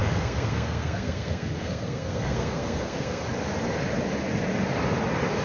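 Ocean surf breaking and washing up a sandy beach, a steady rushing wash that builds again toward the end, with wind rumbling on the microphone.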